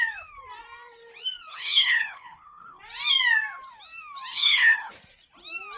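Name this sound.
kitten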